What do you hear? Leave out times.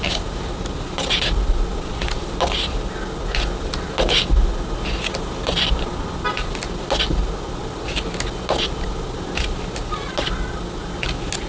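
Pages of a paper photobook being turned by hand.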